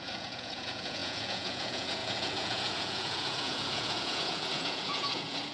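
Tractor engine running under load as its front-mounted reaper cuts standing wheat, a dense steady mechanical din that grows louder as the machine comes close, loudest in the second half.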